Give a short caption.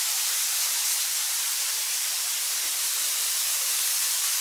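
A thin waterfall running low, a single stream of water falling off a rock ledge into a pool, makes a steady, unbroken splashing rush.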